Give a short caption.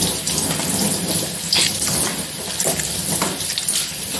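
Wet grated cabbage-and-gram-flour mixture squelching and crackling now and then as a hand squeezes it into balls in a steel bowl, over a steady hiss.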